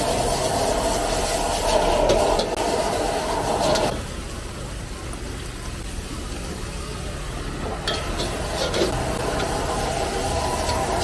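Noodles stir-frying in a steel wok over a gas burner: a steady rush of burner and sizzle, with a metal ladle scraping and clanking against the wok several times. The noise drops for a few seconds about midway, then rises again.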